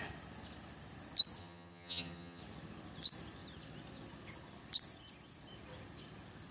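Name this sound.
flowerpecker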